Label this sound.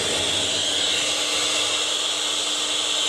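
CNC router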